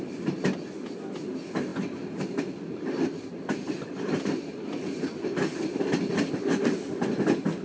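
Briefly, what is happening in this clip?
Passenger train running on the rails, heard from inside a carriage: a steady rumble of wheels on track with frequent, irregular clicks and knocks.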